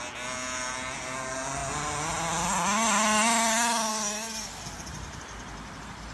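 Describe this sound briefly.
King Motor T1000 RC buggy's two-stroke petrol engine, fitted with helical 20-tooth pinion and 51-tooth spur gears, revving up under throttle with a rising pitch.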